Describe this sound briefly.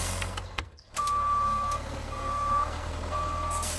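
Vehicle engine running with a steady low hum.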